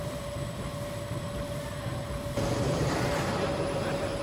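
HCI FSC-V803-2 sterilization pouch and reel making machine running: a steady mechanical rumble with a constant whine. About two and a half seconds in, the noise changes abruptly to a louder, brighter running sound.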